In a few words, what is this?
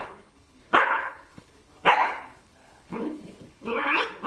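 dog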